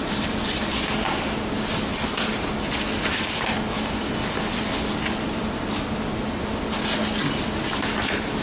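Soft rustling and crinkling of folded paper road maps being handled and opened, in short scattered bursts. A brief louder knock right at the end.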